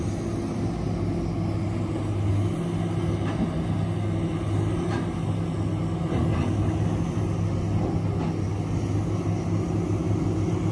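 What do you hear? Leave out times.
Kobelco SK350 hydraulic excavator's diesel engine running steadily under load as it digs and swings.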